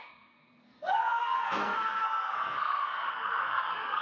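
A person screaming: one long scream that starts suddenly about a second in and slowly drops in pitch, with a sharp thump shortly after it begins.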